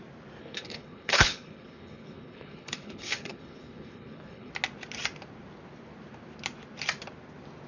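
12-gauge shells being pushed one by one into the magazine tube of a Citadel PAT pump shotgun: a pair of sharp metallic clicks about every two seconds as each shell goes in, with one louder knock about one and a half seconds in.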